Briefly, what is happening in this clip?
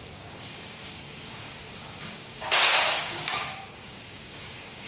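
Hand work on a partly stripped engine on a chain hoist: a few clattering, scraping bursts of tools and parts being handled.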